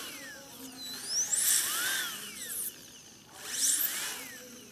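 Dental handpiece whining in three short bursts, its high pitch sweeping up and falling back each time, as it strips enamel from between the lower front teeth in interproximal reduction.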